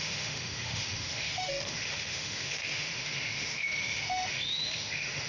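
Outdoor background with a low steady murmur. A few short high chirps and whistles sound over it, one rising and falling near the end, and a light click comes about halfway through.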